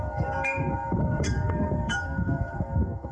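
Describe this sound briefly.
Wind chimes struck by gusting wind, their several tones ringing on and overlapping, with flurries of strikes as each gust comes through. Wind rushes in surges underneath.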